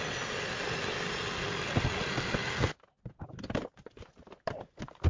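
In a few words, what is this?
power saw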